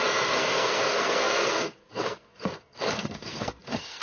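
Cordless drill driving screws into a plywood panel: one steady run of about two seconds, then several short bursts of the motor.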